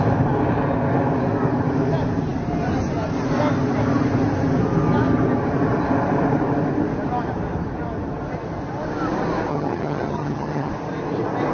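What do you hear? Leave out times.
Formation of Aermacchi MB-339 jet trainers with turbojet engines roaring overhead during an aerobatic display.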